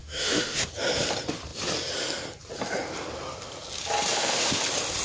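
Pedal car rolling slowly over dry leaf litter: a soft crunching rustle under the tyres, getting louder about three and a half seconds in.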